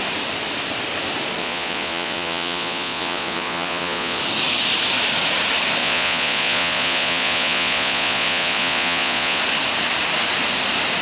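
Waterfall cascading down a rock face: a steady rush of water that grows louder about four seconds in.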